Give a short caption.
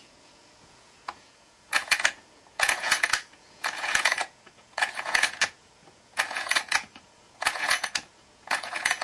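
Clockwork motor of a Lumar toy gramophone being wound with its key.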